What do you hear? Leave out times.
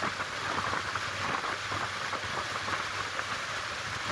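Wind and road noise rushing over a camera mounted low on a moving Honda motorcycle, a steady hiss with no clear engine note.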